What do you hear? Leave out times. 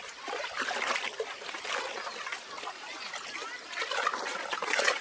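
Water being poured through a cloth filter, trickling and splashing into the basin below as drinking water is strained.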